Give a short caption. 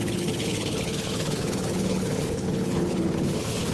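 Small boat's engine running steadily at a constant pace, with the noise of the hull moving through the water.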